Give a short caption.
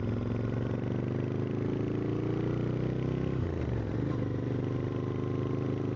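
Royal Enfield Interceptor 650's parallel-twin engine pulling uphill, heard through its exhaust, its note rising and falling with the throttle and breaking sharply in pitch several times.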